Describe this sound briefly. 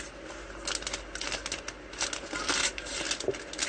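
Hands handling stationery in plastic packaging: crinkling plastic sleeves with scattered light taps and clicks, over a faint steady hum.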